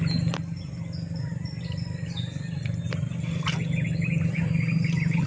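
Birds chirping, a run of short high chirps in the first half, over a steady low hum, with a few sharp clicks.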